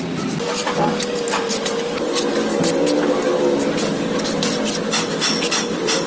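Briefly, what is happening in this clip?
Steel mason's trowel scraping and tapping wet cement mortar on a hand board.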